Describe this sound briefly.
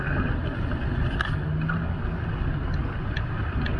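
Bicycle riding noise: a steady low rumble of wind and tyres on the road, with a few sharp clicks and rattles.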